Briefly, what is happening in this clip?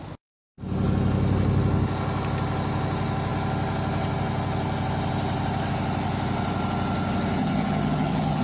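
Diesel engine of a Wirtgen 2000DC cold milling machine running steadily.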